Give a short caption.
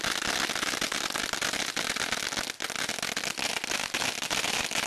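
A huge string of firecrackers, about 120,000, going off in one long, continuous dense rattle of pops with no pause.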